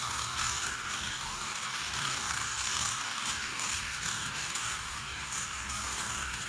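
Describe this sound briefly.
Small battery-powered light-up toy car running steadily along a plastic toy track, its motor whirring.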